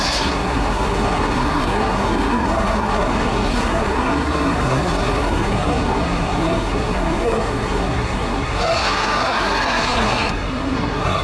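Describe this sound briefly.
Street noise with a steady low hum of running vehicle engines.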